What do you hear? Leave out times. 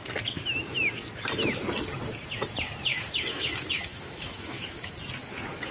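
Insects keep up a steady high drone.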